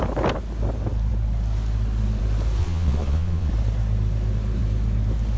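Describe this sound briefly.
Boat engine running steadily under way, with wind buffeting the microphone.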